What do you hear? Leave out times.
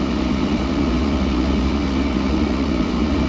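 Steady low hum of an idling vehicle engine.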